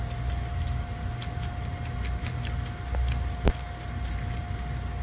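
Metal dog collar tags jingling in light, irregular clicks as the puppy moves about, with one sharp click about three and a half seconds in.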